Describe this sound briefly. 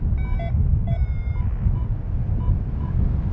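Wind buffeting the microphone in flight.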